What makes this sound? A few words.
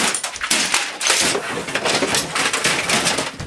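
computer monitor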